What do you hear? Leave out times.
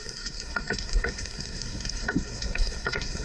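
Underwater sound of a diver swimming, recorded from the camera below the surface: a steady low water rumble with scattered sharp clicks.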